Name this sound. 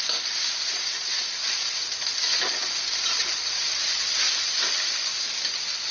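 stir-frying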